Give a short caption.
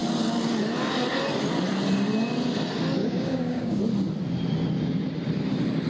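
Several Limited Sportsman open-wheel dirt-track race cars running together in a pack, their engines overlapping and revving up and down in pitch.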